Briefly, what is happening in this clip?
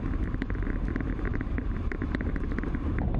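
Truck driving on a wet highway in a rainstorm: steady road and wind noise with many small ticks of raindrops.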